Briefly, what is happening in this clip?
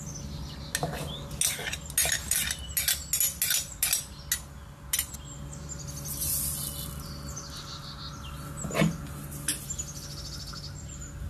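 A run of sharp clicks and knocks of kitchen utensils.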